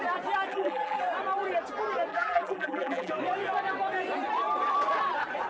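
Several people talking at once, their voices overlapping in a continuous chatter.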